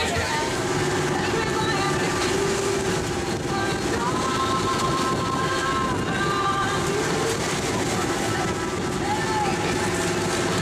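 A catamaran under way, its engine running with a steady drone.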